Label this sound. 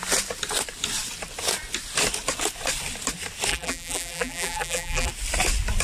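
footsteps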